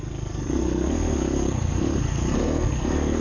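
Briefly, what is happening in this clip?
Off-road dirt bike engine running hard, its revs rising and falling again and again as it is ridden.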